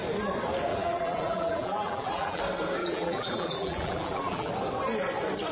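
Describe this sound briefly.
Live game sound of indoor basketball: the ball bouncing on the hardwood court amid players' calls and spectators' voices echoing in the hall.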